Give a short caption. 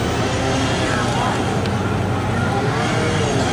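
A running engine's steady low drone, with indistinct voices calling over it.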